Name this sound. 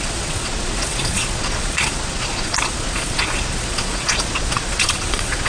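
chewing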